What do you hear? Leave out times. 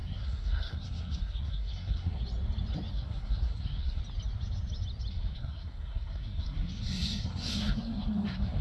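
Outdoor ambience: scattered faint bird chirps over a steady low rumble, with a few soft clicks and scuffs.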